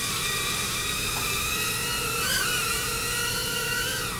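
FrSky Apus M60 micro drone's motors and propellers whining as it flies, a high whine that wavers in pitch with the throttle and dips briefly near the end.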